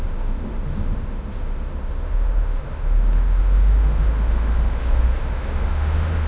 all the mornings of the ... - jan 17 2013 thu